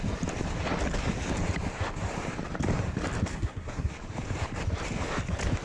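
Electric mountain bike riding downhill over a snowy, rutted trail: wind buffeting the microphone, with the tyres rumbling and the bike rattling and knocking over the bumps.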